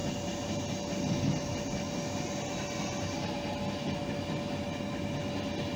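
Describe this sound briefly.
A train running along the track, heard from inside the driver's cab.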